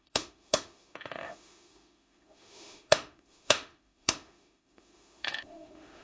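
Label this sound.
hammer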